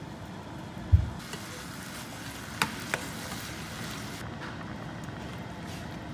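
Pork belly, garlic and kimchi frying and sizzling in a small saucepan while being stirred, with a metal utensil clicking twice against the pot. A dull thump about half a second in.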